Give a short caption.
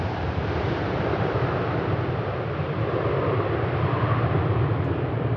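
Wide-body jet airliner taking off and passing by, its engines at takeoff power.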